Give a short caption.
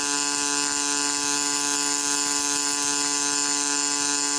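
Robotic MIG welding arc buzzing with a steady, even tone.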